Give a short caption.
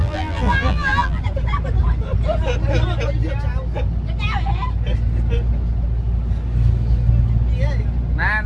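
Steady low engine and road rumble inside the cabin of a moving van, with people chatting over it in several stretches.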